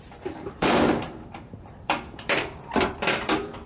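Sheet-metal engine hood of a Ditch Witch SK755 mini skid steer closing with a loud bang about a second in. It is followed by a run of five lighter knocks as the closed hood is pressed down.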